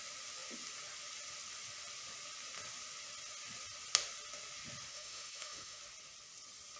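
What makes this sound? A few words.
frying food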